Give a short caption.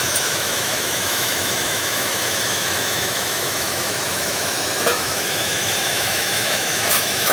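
Steady hiss of a steel pot of water steaming on a small gas-cylinder burner. Metal tongs clink against the pot rim a few times as leaf-wrapped eggs are lifted out.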